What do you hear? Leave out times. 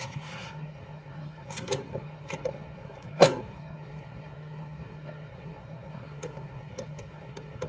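Scattered metal clinks and knocks as a snowmobile jackshaft with its new bearing is worked by hand into its mount.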